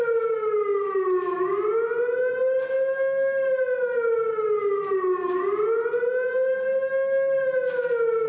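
Bunker-alarm siren wailing, its pitch rising and falling slowly about once every four seconds: the warning to take cover in the bunkers during an attack on the camp.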